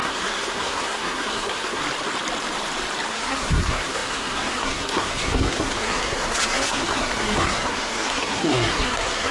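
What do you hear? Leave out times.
Small mountain brook trout stream running steadily, a constant rush of flowing water.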